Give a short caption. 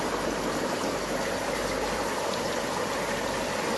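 Steady rushing and bubbling of aquarium filtration and air pumps, over a low steady hum.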